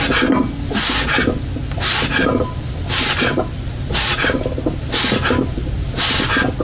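Hard, hissing breaths of a man straining through a set of barbell bench press reps, one short breath about every second.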